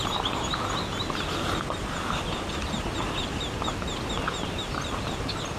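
Birds calling: a steady run of short, high chirps repeating about three times a second, over a low rumbling background.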